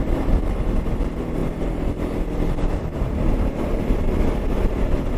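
Motorcycle riding at speed: a steady rush of wind on the microphone mixed with the Bajaj Pulsar NS200's single-cylinder engine running. It cuts off abruptly near the end.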